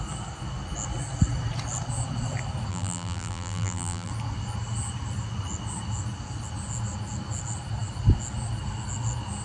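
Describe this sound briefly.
A chorus of crickets and other night insects trilling steadily at several high pitches, with a rapid pulsed chirping above them, over a low background rumble.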